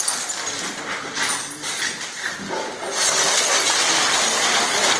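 Broken glass and plaster rubble clinking and crunching as it is walked over and cleared from a floor, then a longer, steady scraping about halfway through as debris is pushed along the floor.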